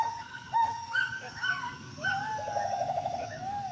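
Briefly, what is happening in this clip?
Gibbon calling.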